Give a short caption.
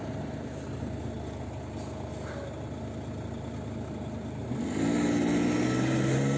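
Isuzu VehiCROSS V6 engine working under load as it tows a semi truck on a strap.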